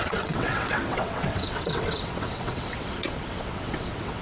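An insect, cricket-like, chirping in short rapid high trills a few times, with a few faint scattered clicks.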